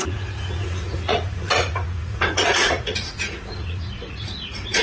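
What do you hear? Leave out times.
Scattered light metal clinks and taps as the steel idler arm and cable on a riding mower's cutting deck are handled, over a steady low hum.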